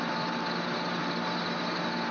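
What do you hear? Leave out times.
JR Kyushu 415 series electric trains standing powered up, their onboard auxiliary equipment giving a steady hum with several held tones.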